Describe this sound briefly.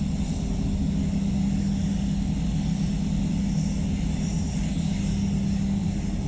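Steady drone of a spray booth's air system with a strong low hum, under the hiss of a compressed-air paint spray gun laying down a coat of metallic red basecoat.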